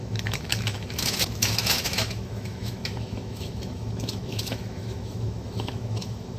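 Knife chopping vegetables on a cutting board: irregular light taps, with a brief scraping rustle about one to two seconds in, over a low steady hum.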